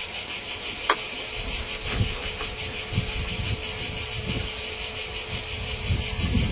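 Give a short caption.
A chorus of cicadas chirring steadily in a dense, shrill buzz.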